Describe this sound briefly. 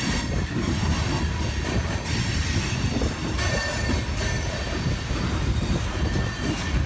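Loaded coal hopper cars rolling past close by, their steel wheels squealing on the curve in high tones that come and go over a steady low rumble. Frequent sharp clicks of wheels over rail joints run through it.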